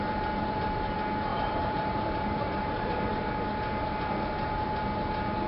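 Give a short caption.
Steady machinery running: an even, unchanging drone with a constant high whine running through it.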